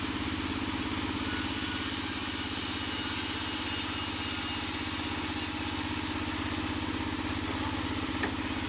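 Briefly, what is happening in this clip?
Large vertical band saw running steadily with a constant mechanical hum, its blade ripping lengthwise through wooden boards as they are fed across the table.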